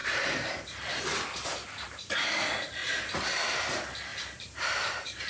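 A woman breathing hard from exertion while holding a plank: faint, hissy breaths about once a second.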